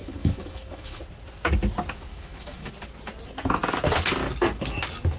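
Scattered light knocks and clicks, with a denser run of small rattling clicks about three and a half seconds in.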